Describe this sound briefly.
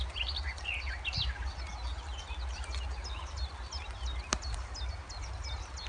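Several songbirds singing, many short chirps and trills throughout, over a low steady rumble.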